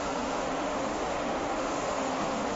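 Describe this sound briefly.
Loud, steady engine drone with a slowly wavering pitch, unbroken throughout.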